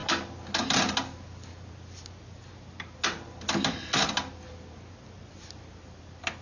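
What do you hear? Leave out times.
Sharp clicks and clunks from the buttons and tape mechanism of a Philips FC920 cassette deck being operated by hand. They come in small clusters.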